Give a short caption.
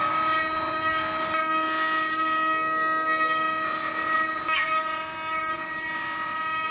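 Eight-head CNC wood router running, its high-speed spindles giving a steady high whine over the noise of the bits cutting into the wood.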